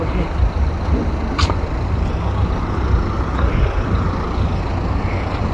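Steady low rumble of street noise with faint voices in the background. There is one short sharp click about one and a half seconds in.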